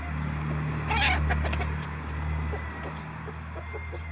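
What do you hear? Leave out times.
Chickens clucking.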